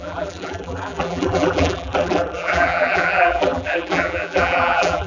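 A person's loud, high-pitched, wavering voice, not plain talk, running from about half a second in to about four and a half seconds in.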